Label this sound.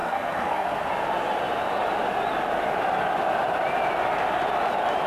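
crowd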